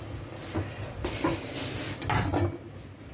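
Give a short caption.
Scattered knocks and clatters of kitchen handling: a knife working on a wooden chopping board as tilapia are scored, and fish being set down on a plate, over a low steady hum.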